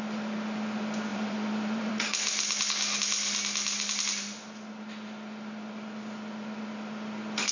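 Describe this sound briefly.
Hobart wire-feed welder tack-welding steel scrap. It crackles and sputters in several separate bursts.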